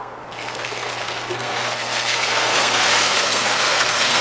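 A jet of water gushing up out of a tub and splashing back down. It starts about half a second in and builds over the next couple of seconds to a steady rush.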